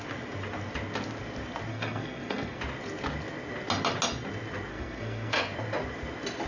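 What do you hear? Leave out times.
Metal spoon clinking against a stainless steel soup pot.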